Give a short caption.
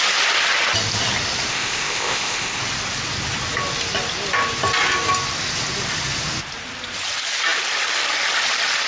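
Cut potato fries deep-frying in hot oil in a cast-iron wok.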